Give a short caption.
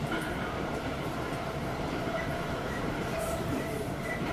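Interior running noise of a British Rail Class 455 electric multiple unit on the move: a steady rumble of wheels on rail, with a faint steady whine over it.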